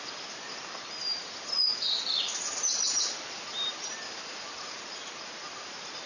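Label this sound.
bird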